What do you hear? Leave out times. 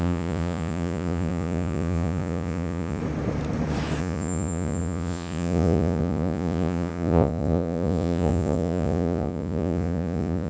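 Maserati Quattroporte Sport GT S V8 through a Tubi-style sports exhaust, heard from inside the cabin.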